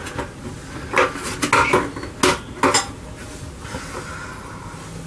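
Sharp snaps and clicks as the trim strip on a 1956 RCA Whirlpool upright freezer's cabinet is pulled loose by hand, its snap-in clips popping free. There are about five quick snaps between a half and two and a half seconds in, with quiet handling in between.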